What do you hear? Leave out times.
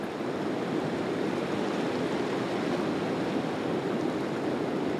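River water rushing over rapids.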